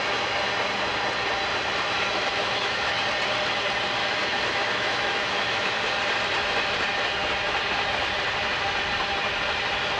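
Freight cars of a long train rolling past steadily, their wheels on the rails making an even, unbroken noise.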